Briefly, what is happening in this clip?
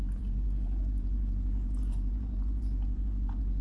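A person chewing food with the mouth closed, heard close up.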